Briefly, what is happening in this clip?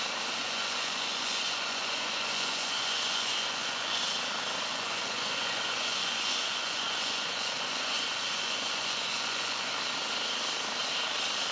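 Eurocopter H135 helicopter's twin turbine engines running on the ground during start-up: a steady, continuous whine with a high tone over it.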